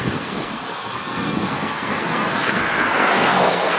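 Outdoor rushing noise without clear tones, swelling louder over the last second or so.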